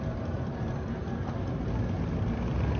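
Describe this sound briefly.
Car engine running with a low, steady note as a car rolls slowly past.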